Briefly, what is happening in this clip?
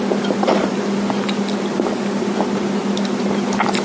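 Soft chewing and wet mouth sounds of eating spoonfuls of ripe papaya, with scattered small clicks and a few sharper ticks, over a faint steady hum.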